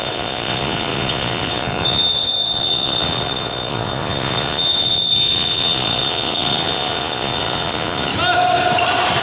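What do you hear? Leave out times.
Indoor volleyball match in a gym hall: ball hits and play on the court, with players and spectators shouting and chanting in loud swells.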